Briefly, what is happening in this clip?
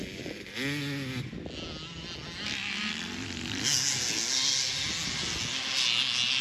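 Dirt bike engines revving up and down, heard from a distance.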